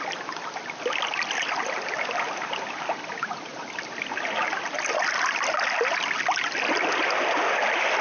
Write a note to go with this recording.
The lapping of the waves. Легкий плеск морских волн.